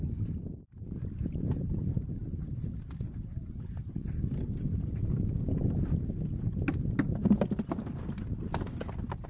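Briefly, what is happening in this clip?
Low wind rumble on the microphone over water sloshing and dripping as a wet keepnet is hauled out of the lake.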